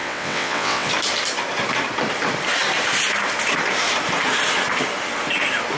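Rustling handling noise with scattered soft clacks and knocks, a few of them louder about two and a half seconds in.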